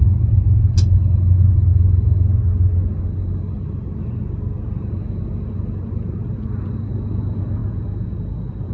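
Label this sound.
diesel locomotive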